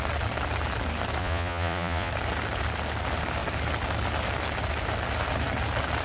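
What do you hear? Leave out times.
Steady rain falling on the river and gravel bank, an even hiss throughout.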